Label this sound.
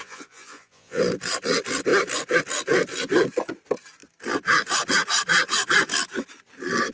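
saw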